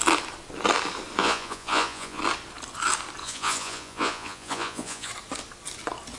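Close-up chewing of a kettle-cooked potato chip: crisp, irregular crunches about two or three times a second.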